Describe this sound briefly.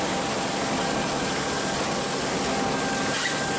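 Industrial bread production line running: conveyors and an automatic bread-bagging machine make a loud, steady mechanical din with a steady whine through it.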